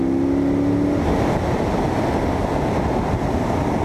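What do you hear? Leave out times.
Steady rush of wind and tyre noise on a low exterior-mounted camera on a moving Corvette.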